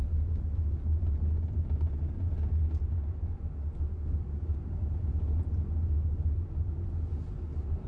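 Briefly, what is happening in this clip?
Road and tyre rumble inside the cabin of a Jaguar I-Pace electric car driving along a city street.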